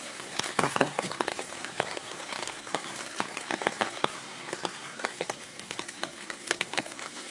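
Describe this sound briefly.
Rain pattering steadily on dry leaves, a dense, even fizz of countless small ticks.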